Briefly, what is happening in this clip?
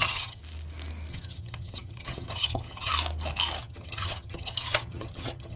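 Close-miked crunching and chewing of fried Korean corn dogs with a sugar-dusted crust, a rapid irregular run of sharp, crisp crunches as the batter is bitten and chewed.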